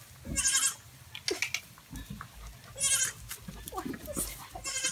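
Pygmy goat kid bleating three times, each a high-pitched call of about half a second, a couple of seconds apart.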